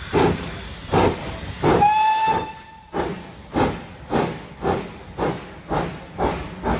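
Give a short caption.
GWR Manor-class 4-6-0 steam locomotive 7812 Erlestoke Manor starting a train at full power.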